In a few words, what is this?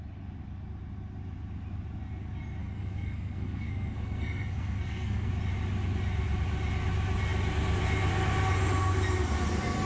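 freight train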